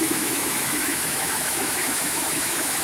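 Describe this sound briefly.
Tractor-driven maize thresher running steadily while corn cobs are fed in, making a dense, even rushing noise as the drum shells the cobs and the kernels stream out.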